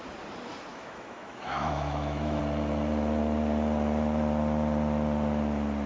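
A man humming one low, steady tone with closed lips, beginning about one and a half seconds in after a short breath and held almost to the end. Sea surf washes underneath.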